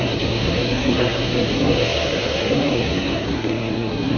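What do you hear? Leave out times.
Single-cylinder four-stroke ATV engine running while the quad is ridden, its pitch rising and falling with the throttle, with a few brief knocks along the way.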